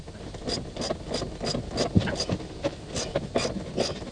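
Socket ratchet clicking in short, even strokes, about three clicks a second, as it tightens the bolt of a flaring tool, drawing a flare into a brass through-hull drain tube.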